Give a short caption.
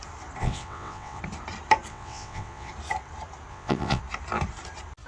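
Irregular knocks, clicks and rubbing from hands-on rigging work: rope being hooked onto metal screw hooks in a wooden post and a metal hanging hook being handled.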